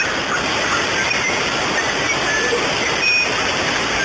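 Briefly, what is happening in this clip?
Waterfall's steady rush of falling water.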